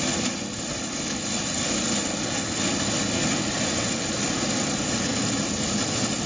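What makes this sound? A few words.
combine harvester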